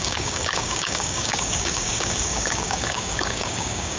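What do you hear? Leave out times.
A dog eating wet seaweed soup with beef and dried pollock from a ceramic dish.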